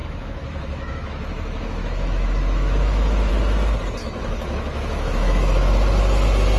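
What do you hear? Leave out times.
Diesel farm tractors running as they tow heavy trailers past.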